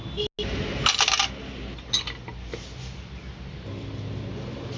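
Small metal parts and a hand tool clinking against each other while a common rail diesel injector is dismantled: a quick cluster of sharp metallic clinks about a second in, then a single clink, over a steady low hum.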